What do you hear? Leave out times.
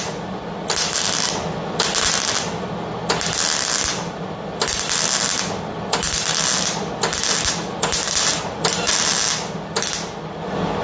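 MIG welder laying a long run of short tack welds along a steel body seam.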